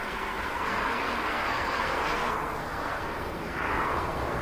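BMW 5 Series sedan driving past at speed: rushing tyre and engine noise that swells and eases as the car goes by, rising again near the end.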